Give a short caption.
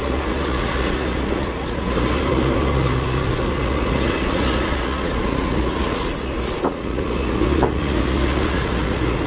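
Motorbike engine running as it is ridden at low speed through traffic, its pitch rising and falling with the throttle over a heavy low rumble.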